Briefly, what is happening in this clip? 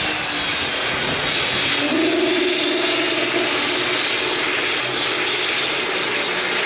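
GTD-350 turboshaft engine from a Mi-2 helicopter running on a test stand: a steady jet roar with a high turbine whine.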